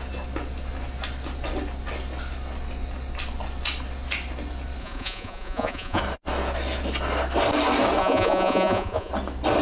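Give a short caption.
Close-miked eating of braised pork belly and glass noodles: a steady run of wet chewing and lip-smacking clicks, with chopsticks now and then tapping the bowl.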